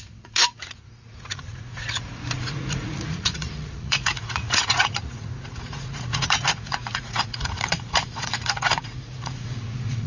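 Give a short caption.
Metal clicks, clinks and scrapes as the rusty steel panels of a small folding wood stove are handled and set onto its fan base, in several clusters of sharp knocks, with a low steady hum underneath.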